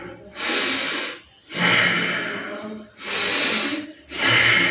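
A man breathing deeply and deliberately while lying face-down, doing prone breathing exercises. Each breath in and each breath out is a rush of air about a second long, with brief pauses between them.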